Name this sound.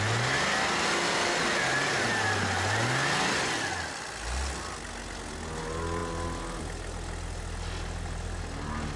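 truck engine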